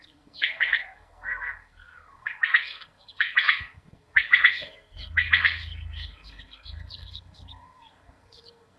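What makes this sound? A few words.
quail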